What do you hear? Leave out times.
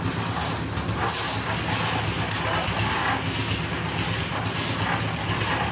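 Engine of a concrete mixer and hoist machine running steadily, a low even drone.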